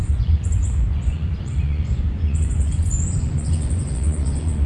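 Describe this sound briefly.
Songbirds chirping in many short high notes.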